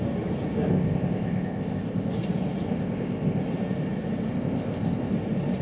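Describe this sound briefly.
Steady room hum with a few faint clicks.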